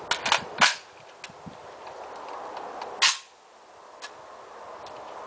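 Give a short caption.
Sharp metallic clacks from the action of a Zastava M85 PAP AK-pattern pistol handled close to the microphone.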